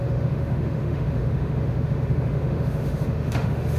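Steady low hum of a commercial espresso machine running, with one light click about three and a half seconds in.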